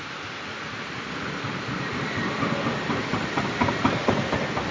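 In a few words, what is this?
tram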